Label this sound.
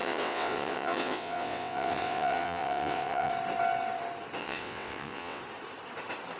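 level crossing, train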